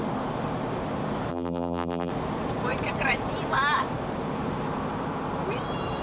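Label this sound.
car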